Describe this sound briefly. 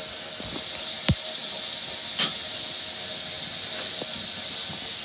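A steady hiss, with a few sharp clicks and knocks scattered through it as a dog gnaws a ham bone on a paper plate.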